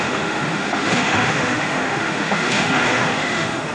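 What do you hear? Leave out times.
Offset printing press running as it prints non-woven carry bags.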